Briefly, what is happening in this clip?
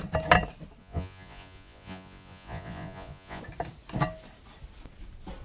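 Irregular metallic clinks and clicks as steel wire is twisted with pliers to bind a whole lamb carcass to a square steel-tube spit.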